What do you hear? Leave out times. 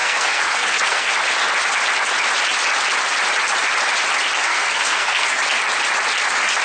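Audience applauding in a concert hall, starting suddenly at full strength, holding steady.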